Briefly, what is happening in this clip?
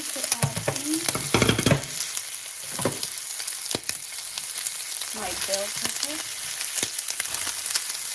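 Diced liver, sausage and vegetables sizzling steadily in a hot frying pan, stirred with a wooden spoon that scrapes and knocks against the pan.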